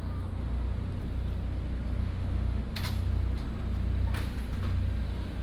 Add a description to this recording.
Walking along the outside of the stadium, Noise Generator and TV satellite trucks noise